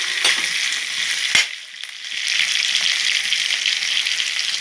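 Green chillies and onion sizzling in hot oil in an iron kadai as they are stirred with a steel ladle. There is one sharp knock of the ladle against the pan about one and a half seconds in, and after it the sizzle dips for about a second before it picks up again.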